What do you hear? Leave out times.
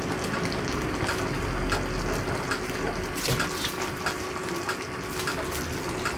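Thick curry sauce simmering in a frying pan, bubbling and popping.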